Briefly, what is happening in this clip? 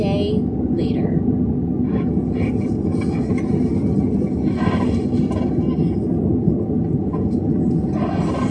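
Steady low road and engine rumble inside a vehicle cruising on a motorway, with brief snatches of a voice from a broadcast playing in the cab.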